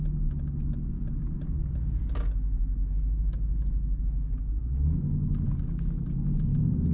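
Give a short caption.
Straight-piped Jeep SRT's V8 exhaust rumbling inside the cabin while driving.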